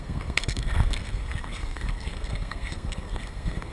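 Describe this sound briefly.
Footsteps on a dirt path: a faint, irregular run of scuffs and light clicks, with a low rumble of movement on the camera.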